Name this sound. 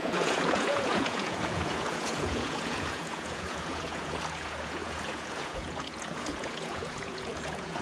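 sea waves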